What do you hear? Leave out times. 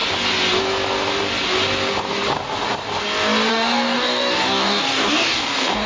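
Opel Kadett GT/E race car's four-cylinder engine heard from inside the cockpit under hard acceleration, its pitch climbing through each gear and dropping back at the gear changes several times.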